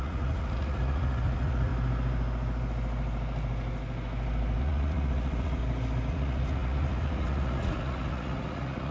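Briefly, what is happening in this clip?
Car engine and road noise heard from inside the cabin while driving, a steady low drone.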